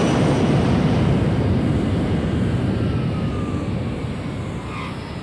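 Jet airliner's engines roaring as it comes in to land, with a faint whine over the roar, fading over the last couple of seconds.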